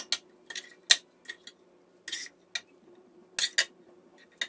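Metal tongs clinking and scraping against a metal frying pan and a glass baking dish while braised peppers and potatoes are served out. It is an irregular series of about a dozen sharp clinks and clicks.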